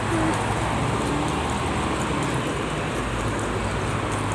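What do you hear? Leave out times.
Road traffic: cars passing on the street beside a steady low hum of engines.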